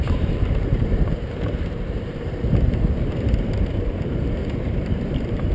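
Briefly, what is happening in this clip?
Steady low rushing of a bicycle ride on asphalt: wind on the microphone mixed with tyre rumble, with two faint clicks.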